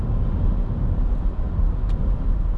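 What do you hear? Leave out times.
Steady in-cabin drone of a BMW 330xd's 3.0-litre six-cylinder turbodiesel cruising, mixed with tyre and road noise. The low rumble holds an even level.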